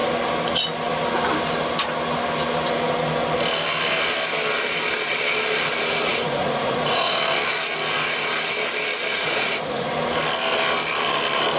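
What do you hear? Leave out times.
Wood lathe spinning a resin-filled Siberian elm bowl while a turning tool cuts into its face to hollow the inside, giving a rough, hissing scrape.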